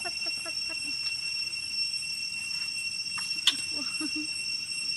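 Young macaques giving a quick run of short squeaks in the first second and a few fainter calls later, over a steady high-pitched whine. A single sharp click comes about three and a half seconds in.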